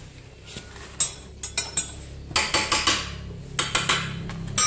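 Metal hand tools clinking and tapping against a Honda Supra X 125's engine side cover during teardown: a string of sharp metallic clinks, with the loudest, ringing clink near the end.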